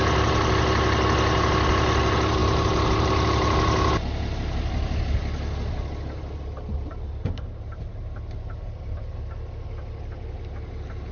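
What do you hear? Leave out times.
Scania G450 truck's 13-litre six-cylinder diesel engine idling steadily with a low, even hum.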